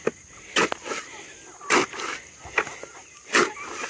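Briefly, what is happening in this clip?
A shovel blade jabbing down into a plastic bucket of soft, overripe pears, mashing them.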